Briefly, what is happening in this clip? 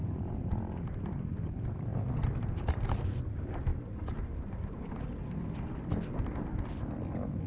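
Dirt bike engine running under varying throttle over a rough trail.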